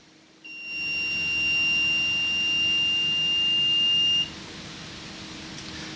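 Power inverter switched on with no battery connected, running only on the charge left in its capacitors: its buzzer gives one steady high beep lasting nearly four seconds, with a faint low hum underneath that carries on after the beep stops.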